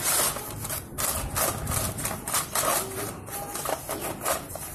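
Small brush scrubbing a wet bicycle cassette and chain in a metal tin: quick, irregular scratching strokes of bristles over the steel sprocket teeth.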